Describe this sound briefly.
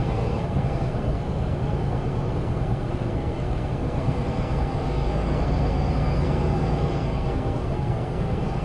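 Semi truck cruising at highway speed, heard inside the cab: a steady diesel engine drone with road and tyre noise.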